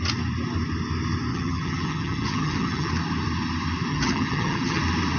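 New Holland 8070 combine harvester running steadily as it cuts wheat: a constant engine and threshing drone, with a few short clicks.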